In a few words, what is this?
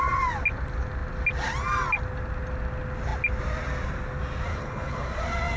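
quadcopter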